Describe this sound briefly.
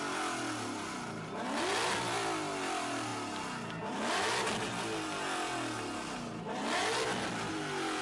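Car engine revved hard again and again through a loud exhaust.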